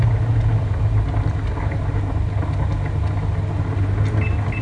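Thermomix control panel beeping twice in quick succession near the end as its settings are keyed in, with faint clicks of the controls, over a steady low hum.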